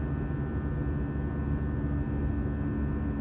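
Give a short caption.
Airbus A320 jet engines (CFM56) at climb power, heard inside the cabin from a seat by the wing: a steady drone with a steady whine of several high tones over it.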